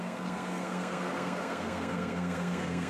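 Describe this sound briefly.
Diesel multiple unit approaching and passing close by: its diesel engine drones under the rumble of wheels on the rails.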